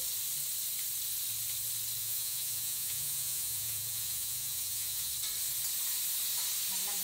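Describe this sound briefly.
Freshly added chopped okra sizzling in hot oil in a stainless steel kadai, a loud, steady frying hiss, while a slotted steel spatula stirs through the pieces.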